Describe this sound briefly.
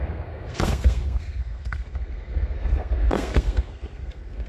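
Daytime aerial fireworks.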